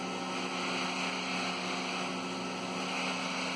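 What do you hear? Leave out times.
Maslow CNC's router spindle running steadily while the bit cuts through plywood.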